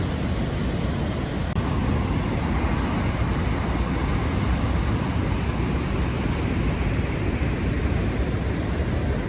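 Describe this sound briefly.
Gooseberry Falls and the Gooseberry River's rapids, swollen with spring runoff, rushing loud and steady over the rock ledges.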